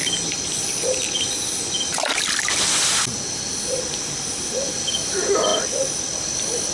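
Crickets and other night insects chirping steadily, with a sudden loud noisy burst about two seconds in that lasts about a second.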